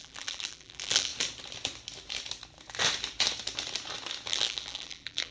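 Packaging crinkling and rustling as it is handled, in irregular strokes, with one sharp click near the end.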